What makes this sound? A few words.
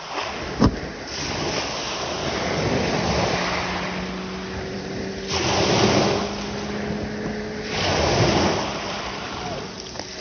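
ocean waves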